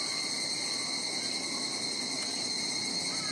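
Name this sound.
insects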